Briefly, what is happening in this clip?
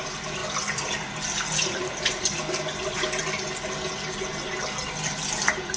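Water running from a bathroom sink tap in a thin stream, with hands cupping it and splashing it onto the face now and then; a few louder splashes.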